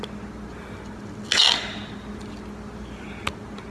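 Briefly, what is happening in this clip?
Serrated kitchen knife cutting banana peel on a granite countertop: faint scrapes and small ticks of the blade against the stone.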